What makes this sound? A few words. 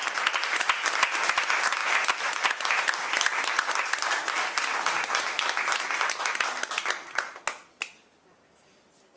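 audience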